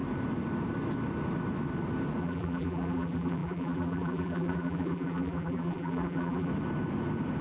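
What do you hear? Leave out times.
Inside the cabin of a Boeing 737-800 taxiing: its engines run steadily at low taxi power under the cabin air noise, a constant rumble with a thin high whine over it.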